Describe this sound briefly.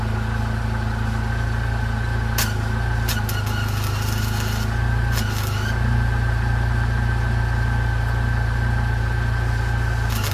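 Stick-welding arc from a 6013 rod crackling in several short bursts.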